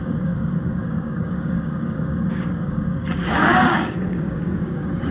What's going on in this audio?
Sound effects > Vehicles
final bus 27
bus, hervanta, finland